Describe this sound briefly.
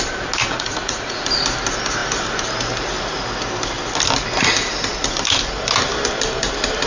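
Irregular clicks and taps from a computer keyboard and mouse, scattered through the stretch.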